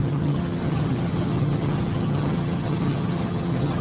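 Cockpit drone of a Cessna T303 Crusader's twin turbocharged six-cylinder piston engines and propellers in cruise, heard inside the cabin: a steady, loud, even hum with no change in pitch.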